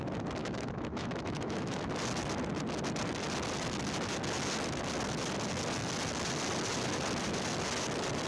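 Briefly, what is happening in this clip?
Heavy wind noise on the microphone of a moving motor scooter.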